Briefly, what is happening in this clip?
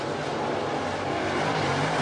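Dirt track race cars' V8 engines running laps.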